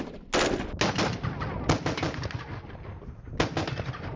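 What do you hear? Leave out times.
HK416 5.56 mm short-stroke piston rifle firing a long string of about thirty rapid single shots straight out of a water bath.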